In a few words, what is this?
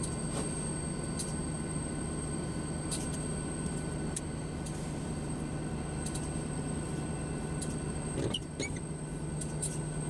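diesel locomotive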